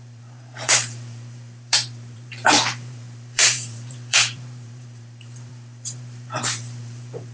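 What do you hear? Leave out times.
A person's hands clapping and slapping: about seven sharp, irregularly spaced smacks.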